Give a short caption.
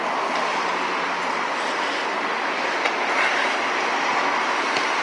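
Steady city street traffic noise, an even wash of sound, with a few faint clicks.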